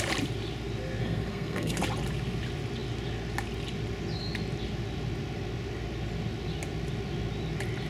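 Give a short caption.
Shallow water splashing in an inflatable paddling pool as a toddler slaps and paddles it with his hands and legs.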